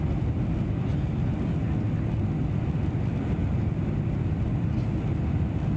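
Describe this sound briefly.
Boeing 747-400 cabin noise in flight, heard from a window seat over the wing: a steady, deep rumble of engines and airflow that holds even throughout.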